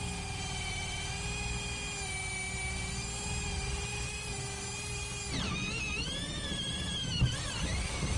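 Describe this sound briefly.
Corded electric drill boring a cable hole through a sailboat's steering-pedestal base.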